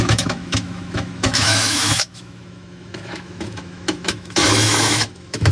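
Cordless drill-driver backing screws out of a refrigerator's plastic freezer back panel in two short bursts of under a second each, with clicks of the bit and screws between. A steady low hum from the running refrigerator sits underneath.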